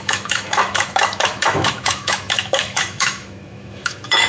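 Metal fork whisking eggs in a ceramic bowl, clinking against the bowl at about six strokes a second, stopping about three seconds in. Two sharper knocks follow near the end.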